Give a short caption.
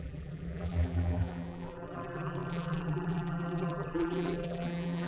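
Dirt bike engine running.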